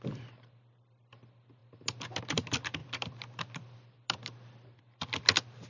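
Typing on a computer keyboard: a run of keystrokes lasting about two seconds, then two short bursts of keystrokes. A steady low hum runs underneath.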